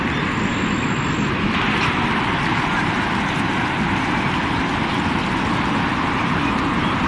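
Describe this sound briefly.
Muddy floodwater rushing steadily through a flooded crop field.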